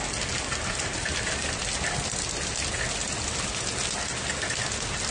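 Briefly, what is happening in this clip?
Steady rain falling, a dense patter of drops.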